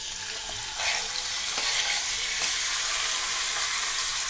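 Pieces of raw pork and beef sizzling in hot oil in a frying pan as they are scraped in off a cutting board; the sizzle grows louder about a second in as more meat goes in.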